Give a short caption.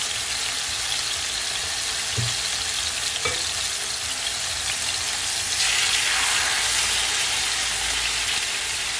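Chicken thighs sizzling skin side down in hot olive oil in a frying pan, a steady hiss. It swells louder a few times as more thighs are laid into the oil.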